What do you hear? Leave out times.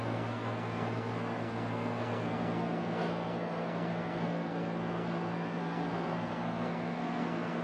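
A running machine makes a steady motor hum over an even rushing noise, with no pauses.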